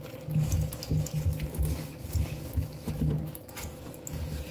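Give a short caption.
A lemon half being scrubbed by hand over a wet stainless steel sink, making irregular rubbing thuds and small clicks against the steel, over a faint steady hum.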